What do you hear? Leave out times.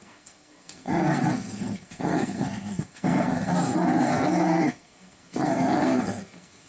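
American Bully puppies growling as they play together, in several separate bursts.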